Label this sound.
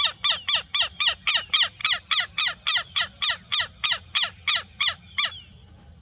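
southern lapwing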